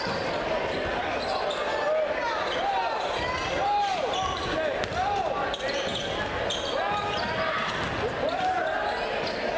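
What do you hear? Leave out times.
Basketball game in a gym: the ball bouncing on the hardwood court and many short sneaker squeaks, over the chatter of spectators' voices in the echoing hall.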